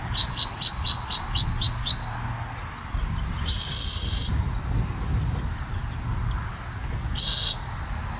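Dog training whistle blown by a retriever handler: a run of eight quick short toots, about four a second, then a long loud blast a couple of seconds later and a shorter blast near the end. The short toots are the handler's signal that the dog is close to the bird; the big blast is his stop signal.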